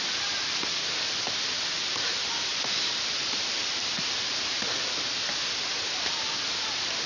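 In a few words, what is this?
footsteps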